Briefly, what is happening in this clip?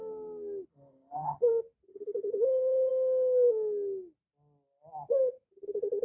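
Ringneck (Barbary) dove cooing in long drawn-out notes.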